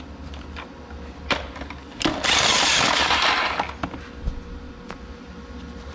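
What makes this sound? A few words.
power wrench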